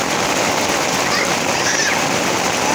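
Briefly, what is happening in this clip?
Heavy rain pouring down onto a wet paved street: a steady, even hiss.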